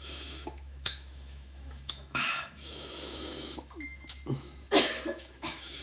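A man hissing breaths in and out through his mouth while chewing, about five breaths with the longest near the middle, and sharp mouth clicks and smacks between them, a reaction to a sour mouthful.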